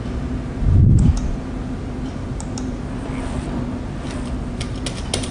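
Sharp clicks from a computer keyboard and mouse: a few scattered ones, then a quick cluster of about five near the end, over a steady low hum. A dull low thump about half a second in is the loudest sound.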